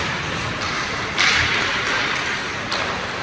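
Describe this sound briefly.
Ice hockey play on the rink: skates scraping across the ice under a steady hiss, broken by several sharp clacks and thuds of sticks, puck and boards.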